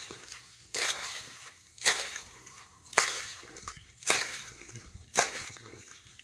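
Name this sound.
water splashing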